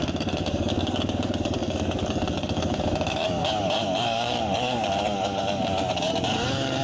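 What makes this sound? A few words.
motorcycle engine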